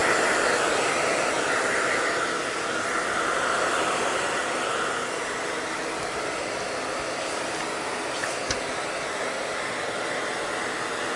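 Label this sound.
hair dryer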